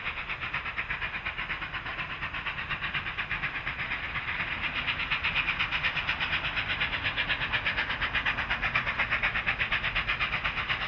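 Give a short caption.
NSWGR 38 class Pacific steam locomotives 3801 and 3830 working hard as they approach, with rapid steam exhaust beats and rail noise. The sound fades up from silence and grows steadily louder as the train draws nearer.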